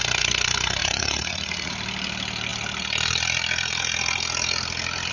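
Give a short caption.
Farmtrac 45 tractor's three-cylinder diesel engine working under load as it pulls a trolley heaped with soil through mud.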